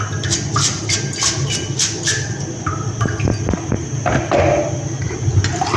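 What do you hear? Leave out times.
Raw rice being washed in a plastic colander in a stainless steel sink: water splashing and draining, with plastic bowls and the colander knocking.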